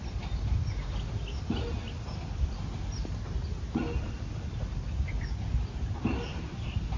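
Outdoor ambience: wind rumbling on the microphone, with birds calling. A short sound repeats about every two seconds.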